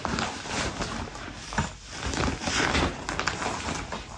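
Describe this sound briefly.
Fabric of a photography softbox rustling as it is pulled and stretched over its frame, with scattered light handling knocks.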